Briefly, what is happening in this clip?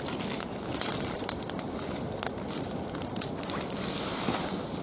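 Small wood fire burning between two logs, crackling with scattered sharp pops, along with crunching and scraping as a log is laid on top of it.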